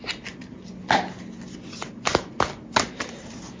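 A brand-new deck of tarot cards being shuffled by hand, stiff and not easy to shuffle. It gives scattered soft clicks and slaps of card on card, with one sharper snap about a second in.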